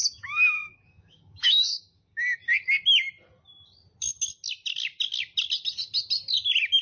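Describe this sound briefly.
Oriental magpie-robin singing in full voice. Several bursts of fast, tumbling chatter fall in pitch, with short sharp whistled notes between them.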